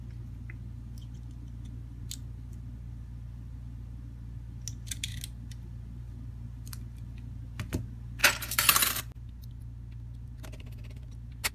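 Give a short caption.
Scattered light clicks and taps as a Samsung Galaxy A32's parts are handled and pressed together by hand.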